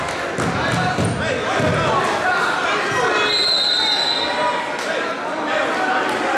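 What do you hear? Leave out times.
Echoing gym noise during a wrestling bout: repeated thuds of feet and bodies on the wrestling mat under indistinct shouting and chatter from coaches and spectators.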